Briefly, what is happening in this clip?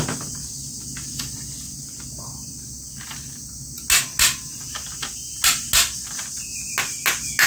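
Plastic toy guns being handled and set down on a table: irregular sharp clicks and clacks, dozens of them, over a steady high-pitched hiss.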